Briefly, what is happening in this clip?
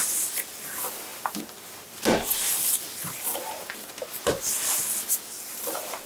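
Hands kneading pumpkin bread dough on a countertop: soft rubbing and swishing of palms working the dough.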